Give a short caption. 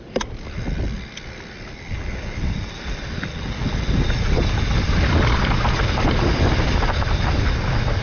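Mountain bike descending a steep, loose dirt and rock trail.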